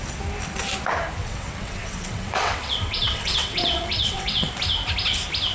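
Two sharp knocks about a second apart as a wet cast net full of fish and weeds is handled on concrete. From about halfway through, a bird calls in a quick run of short, falling chirps, about three a second.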